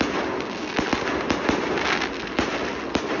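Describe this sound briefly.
Firework display firing in quick succession.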